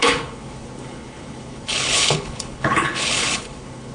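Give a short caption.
Plastic clicks and rattles from a Lego Technic tow truck's crane winch and gears as the rope is let out.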